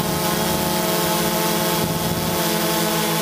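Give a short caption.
DJI Phantom 2 quadcopter's motors and propellers humming steadily, heard from the GoPro camera on the drone itself.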